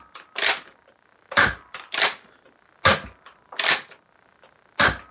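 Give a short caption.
Adventure Force Blitz 6 foam-dart revolver firing shot after shot.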